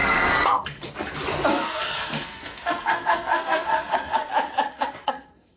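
Water rushing into a bathtub. A person laughs over it in quick repeated bursts in the second half, and the sound cuts off shortly before the end.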